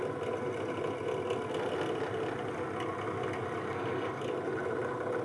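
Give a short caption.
Benchtop drill press running steadily. It spins a homemade rivet-spinning tool that is pressed down onto an oiled aluminium rivet to flare its head into a mushroom shape.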